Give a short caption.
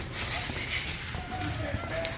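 Footsteps walking on a concrete shop floor with scattered small knocks, under a steady low hum and faint, indistinct voices in the background.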